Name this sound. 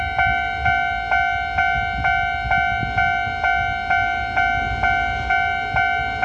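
level crossing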